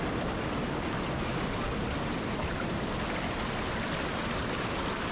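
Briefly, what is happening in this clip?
Shallow stream running over stones and gravel, a steady rushing babble.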